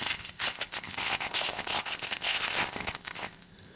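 Foil wrapper of a Double Masters booster pack crinkling as it is torn open, in irregular crackles that die down near the end.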